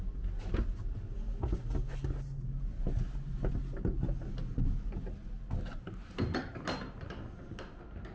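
Irregular knocks and clicks in a small room, the sharpest about halfway through and a quick cluster a little later, over a low steady hum that fades out in the first half.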